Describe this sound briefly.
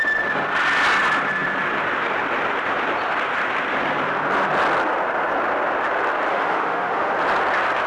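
Aerial ropeway carrying quarry stone in buckets, running with a steady mechanical rattle and rumble.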